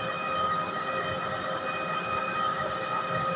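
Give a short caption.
Concrete pump truck's engine and hydraulic system running steadily while the boom folds, a continuous drone with several high, steady whining tones over it.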